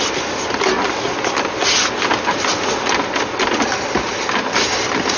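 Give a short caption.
Plastic inner trim panel of a 2016 GMC Sierra's center console lid being pressed into place by hand.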